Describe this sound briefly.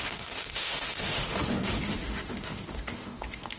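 Clear plastic wrap crinkling and crackling in irregular bursts as a cat claws and bites through it at pieces of tuna.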